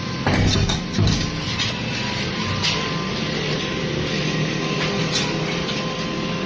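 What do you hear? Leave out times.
A heavy metal electric water pump knocks against a concrete floor as it is handled.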